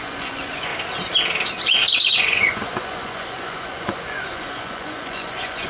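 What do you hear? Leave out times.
A songbird singing two short phrases of quick, falling high notes.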